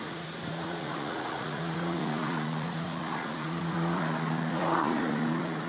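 Small propeller aircraft flying high overhead: a steady, distant engine drone with a few held tones, growing slightly louder in the middle and easing off near the end.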